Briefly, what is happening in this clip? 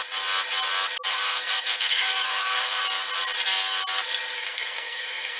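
Wood lathe turning a wooden cylinder while a hand-held turning tool cuts into it, a loud continuous scraping hiss of shavings coming off the spinning blank over the lathe's steady hum.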